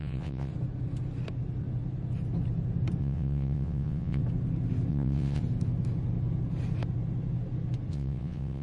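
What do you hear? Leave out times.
A car engine idling, heard from inside the cab as a steady low rumble.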